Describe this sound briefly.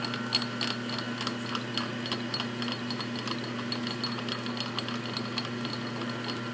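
Metal lathe running with a steady motor and belt-drive hum while a tap is power-fed into the spinning workpiece. A rapid ticking and a thin high whine ride over the hum.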